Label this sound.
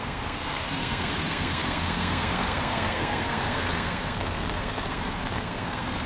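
rain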